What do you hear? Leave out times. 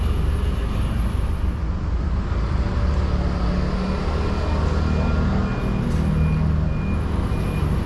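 Truck engines running close by with a low rumble throughout.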